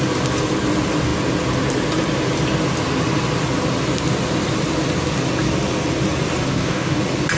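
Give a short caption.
Chicken wings frying in hot oil in a skillet, a steady sizzle, with a few sharp clicks of a metal kitchen utensil against the pan.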